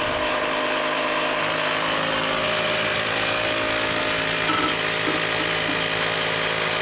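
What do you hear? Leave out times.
Ozito wet/dry shop vacuum running steadily together with a hand drill boring into a concrete slab, the vacuum drawing off the dust at the hole.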